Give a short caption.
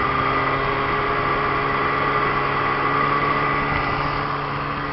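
Snowmobile engine running steadily while riding.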